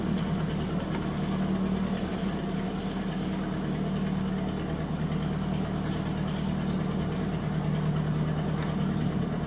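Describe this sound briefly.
Small boat's engine running steadily, a low, even hum that does not change.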